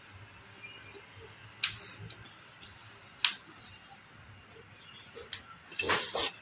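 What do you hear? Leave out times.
Handling noise: about eight scattered light clicks and knocks.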